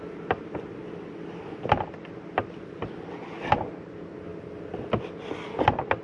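Fillet knife clicking and tapping against a plastic cutting board while the bloodline is cut out of a sail catfish fillet: about a dozen short, sharp knocks, some in quick pairs, over a steady low hum.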